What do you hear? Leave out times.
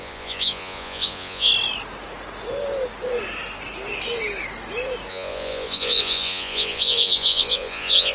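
Several wild birds singing in woodland: bursts of high chirps and trills, loudest in a few spells.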